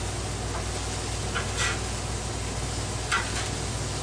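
Ground beef patties and onions sizzling steadily on a Blackstone flat-top griddle. A metal spatula scrapes and clicks against the steel top a few times, sharpest about three seconds in.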